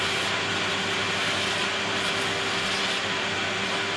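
Workshop vacuum cleaner running steadily, with a constant whine over its low hum, as its nozzle is drawn over the CNC router's wooden bed to suck up the milling dust.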